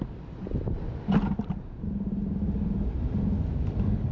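Wind rumbling on the microphone, with a few knocks as the camera is handled. A low hum starts about a second in and continues, broken up.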